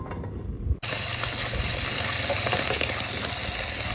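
Bacon sizzling and spitting in a frying pan on a portable gas camp stove: a steady, dense hiss that starts suddenly about a second in, with a few light clicks of tongs turning the rashers. A single sharp knock comes right at the start.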